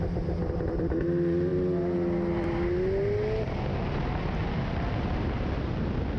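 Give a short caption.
Subaru WRX engine accelerating hard from a standing launch.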